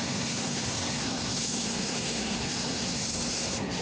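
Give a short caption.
Compressed-air gravity-feed spray gun spraying paint onto car door panels.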